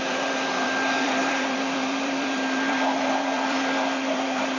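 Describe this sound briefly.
Bucket Head wet/dry vac powerhead on a five-gallon bucket running continuously: a steady motor hum with a faint high whistle over the rush of air.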